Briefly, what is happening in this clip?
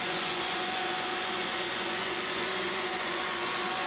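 CNC router spindle cutting EVA foam.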